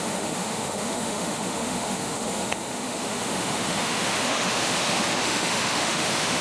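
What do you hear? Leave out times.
Saruo Falls, a tall waterfall and the stepped cascade below it, rushing steadily.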